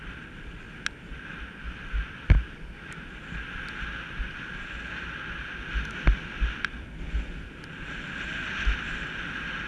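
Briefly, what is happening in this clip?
Skis hissing steadily over snow while wind buffets the microphone.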